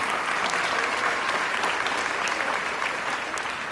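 Large audience applauding, dense clapping that slowly dies down toward the end.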